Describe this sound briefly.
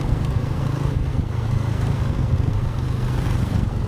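Motorcycle engine running steadily at town cruising speed, heard on board the bike, its note rising and falling a little with the throttle, over wind and road noise.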